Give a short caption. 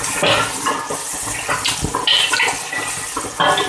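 Water splashing and dripping as wet rice vermicelli is lifted out of a metal pot with wooden chopsticks, with scattered light clicks of the chopsticks against the pot, some ringing briefly.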